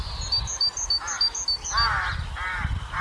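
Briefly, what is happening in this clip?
Birdsong.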